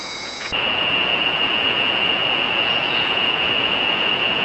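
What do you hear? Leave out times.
Night insect chorus, crickets trilling steadily at several high pitches.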